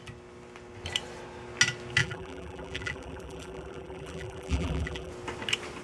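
Scattered light metallic clicks and taps as ring gear bolts and a socket are handled on a ring gear and spool in a vise, over a faint steady hum, with a dull knock about five seconds in.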